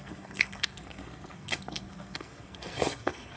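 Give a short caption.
Close-miked eating: wet lip smacks, sucking and chewing from two people eating spicy adobo chicken feet and rice by hand, irregular and steady.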